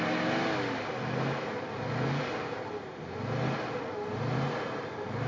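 A GAZ-66 army truck's V8 engine running under load, then revved up and dropping back about once a second as the truck works for grip in an icy, rink-slick rut on a steep snowy climb.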